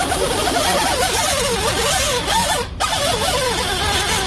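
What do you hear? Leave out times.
Small air-powered rotary tool with a small wheel running against a car door's paint to remove overspray. The sound is continuous.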